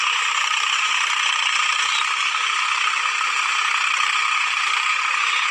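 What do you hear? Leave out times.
Mahindra 275 DI tractor's three-cylinder diesel engine running steadily under load while pulling a cultivator, a clattering drone with no bass.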